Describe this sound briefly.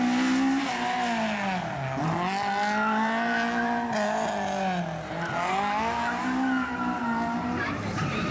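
Slalom rally car driven hard through a cone course.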